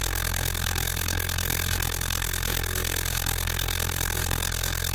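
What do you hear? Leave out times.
A steady, unchanging hum with hiss, level and pitch holding exactly the same throughout.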